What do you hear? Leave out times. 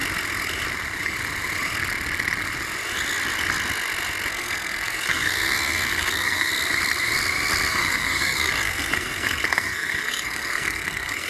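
Brushless electric motor of a 1/24-scale Losi RC car whining, heard from on board the car. Its pitch rises and falls repeatedly as the car speeds up and slows, over a steady rush of small tyres on rough pavement.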